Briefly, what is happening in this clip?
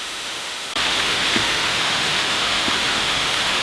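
Meltwater of the Șipote waterfall spilling and dripping down an ice-hung rock face.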